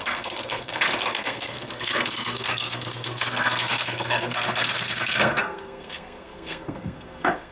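Sunstone AC 5.0 kVA resistance welder seam welding steel sheets through a rolling copper wheel electrode: a continuous crackling sizzle over a steady low hum, cutting off suddenly about five and a half seconds in. Two sharp knocks follow near the end.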